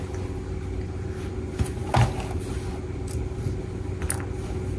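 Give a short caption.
Plastic Lego bricks being handled and pressed together: a few scattered clicks.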